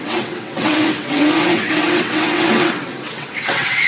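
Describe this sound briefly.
RB25DET-swapped Nissan 200SX (S13) engine heard from inside the cabin.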